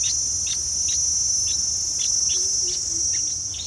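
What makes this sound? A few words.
bird chicks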